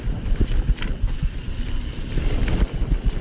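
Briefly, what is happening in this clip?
Wind buffeting a GoPro Session 5's microphone, mixed with the rumble and rattle of a Nukeproof Reactor 27.5 downhill mountain bike's tyres and frame over rough dirt trail at speed. Irregular knocks come from bumps.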